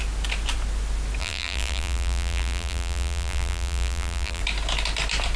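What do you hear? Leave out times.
Computer keyboard typing in short runs of keystrokes with pauses between them.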